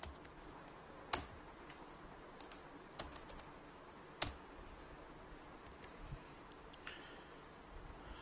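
Typing on a computer keyboard: irregular clicking keystrokes, a few of them sharper and louder than the rest.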